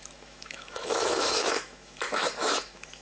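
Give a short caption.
Close-miked slurping and sucking from a raw marinated crab's shell.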